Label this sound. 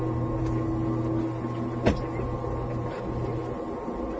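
water spray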